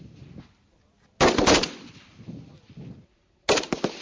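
Two single rifle shots from a Kalashnikov-type assault rifle, about two and a half seconds apart, each with a short echoing tail. The rifle is fired in single-shot mode at a 300 m target.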